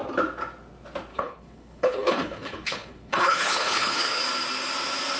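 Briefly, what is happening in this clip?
Knocks and scrapes as the small electric food processor is loaded with cottage cheese and closed.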